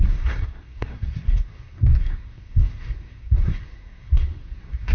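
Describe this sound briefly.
Footsteps moving through the house and up to the next floor: a string of irregular low thuds.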